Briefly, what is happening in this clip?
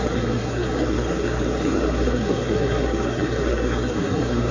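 Steady low electric-motor hum with a faint steady higher tone over it, unchanging throughout.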